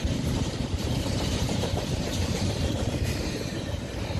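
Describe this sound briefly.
Double-stack intermodal container train rolling past, its steel wheels on the rails making a steady rumble with occasional sharp clicks and clanks.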